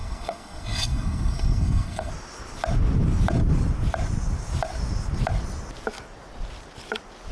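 Knife slicing a cucumber on a thick wooden stump cutting board: a sharp tap each time the blade goes through and hits the wood. There are about ten cuts at a steady pace, a little more than one a second.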